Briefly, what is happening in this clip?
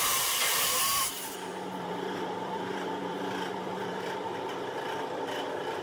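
Abrasive chop saw cutting steel angle iron.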